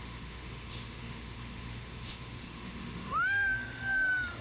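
A cat meows once, a long call about three seconds in that rises quickly, holds steady and falls away at the end.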